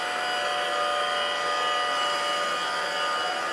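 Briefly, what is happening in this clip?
Electric fan motors of a small student-built model hovercraft running steadily: an even whine of several high tones over a hiss of air.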